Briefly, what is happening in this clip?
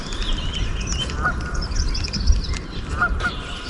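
Birds calling.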